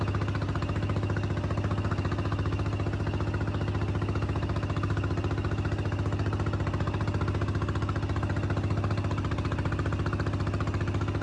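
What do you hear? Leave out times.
A small fishing boat's engine running steadily while underway, a constant low hum that does not change in speed, over a steady rush of water and wind.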